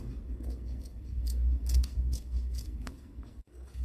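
Scissors snipping through paper, an irregular run of short, quick cuts trimming around a small paper cut-out.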